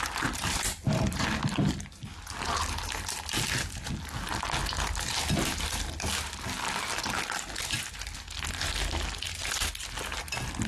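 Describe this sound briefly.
Hands squishing and kneading a bowl of slime mixed with soft clay, foam and small plastic beads: continuous sticky crackling and popping.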